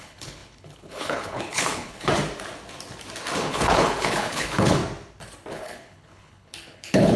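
Food packaging and a paper-lined cardboard box being handled: irregular rustles and light knocks as items are moved about in the box, with a louder knock near the end.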